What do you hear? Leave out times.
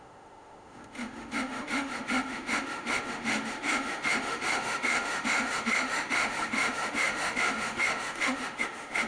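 Hand saw cutting across a softwood rail at the shoulder line of a bridle joint, in quick, even back-and-forth strokes.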